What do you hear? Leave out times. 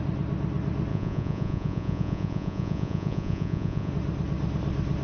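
Diesel locomotive engine running steadily at an unchanging speed.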